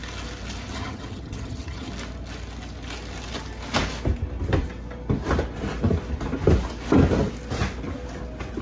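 Plastic packaging crinkling and rustling as it is handled, with a string of short rustles and a few louder thumps in the second half, the loudest about seven seconds in.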